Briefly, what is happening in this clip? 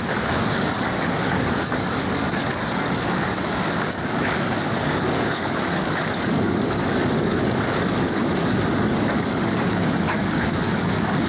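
Heavy rain mixed with small hail pelting the lawn and paving: a steady, dense hiss with scattered sharp ticks of hailstones.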